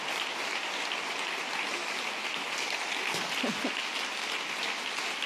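Theatre audience applauding steadily after a punchline, a dense patter of many hands, with a brief voice rising out of the crowd about three seconds in.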